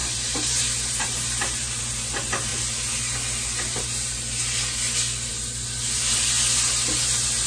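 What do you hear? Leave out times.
Breakfast sausages sizzling in a frying pan, with scattered light taps of a utensil as they are turned.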